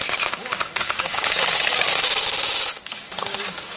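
Airsoft AK-style rifle firing full-auto bursts: a rapid rattle of shots, a short burst about a second in, then a longer burst lasting about a second and a half.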